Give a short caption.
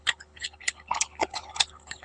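Close-miked eating sounds.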